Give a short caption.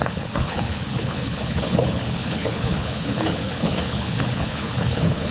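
Steady hiss and low hum of an old optical film soundtrack, with scattered clicks and crackles through it.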